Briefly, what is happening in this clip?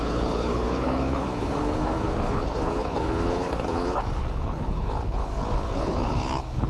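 Motorcycle engine accelerating hard.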